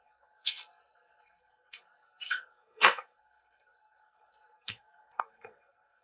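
Aluminium power-bank tube being taken apart by hand: its screw-off metal end caps and the 18650 cell with its small board are pulled out and set down on a wooden table. It gives a string of separate light clicks and knocks, the loudest and deepest about three seconds in.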